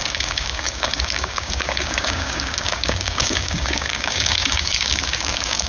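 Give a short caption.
Fish frying in hot oil, a steady dense crackle of small pops and spatters.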